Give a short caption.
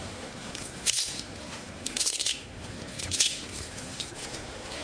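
Sisal scratching mat being handled around a wooden chair leg.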